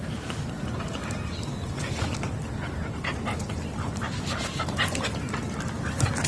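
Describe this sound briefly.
A dog.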